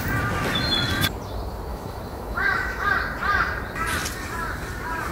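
Birds calling in a rapid series of short, harsh notes, several a second, pausing briefly about one and a half seconds in before starting again.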